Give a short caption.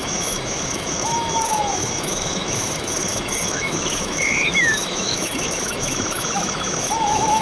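Crickets chirping in a steady, evenly pulsed rhythm.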